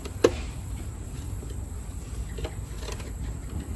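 Handling noises from a pool cleaner's plastic filter frame as a fabric filter bag is worked over it: one sharp click about half a second in, then a few faint taps.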